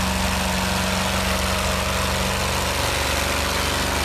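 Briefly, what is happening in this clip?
Oliver pulling tractor's diesel engine running at a low, steady speed.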